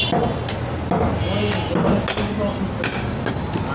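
Butcher's cleaver chopping goat meat on a wooden stump block: a run of sharp chops, roughly two a second at uneven intervals.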